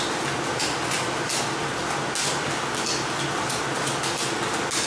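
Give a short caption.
Playing cards being dealt one at a time off a deck and laid on a wooden table.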